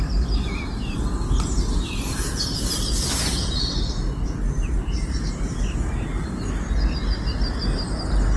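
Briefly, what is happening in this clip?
Small birds chirping on and off over a steady low background rumble.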